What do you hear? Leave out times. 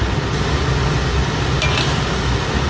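Metal spatula stirring thick sambal in a wok.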